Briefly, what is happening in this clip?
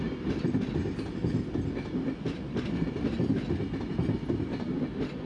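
Railway train running steadily on the track, its wheels clattering over the rail joints with many small clicks.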